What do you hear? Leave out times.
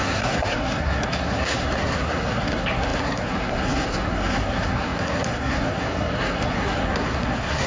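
Steady low machine hum at a hydraulic clothing baler.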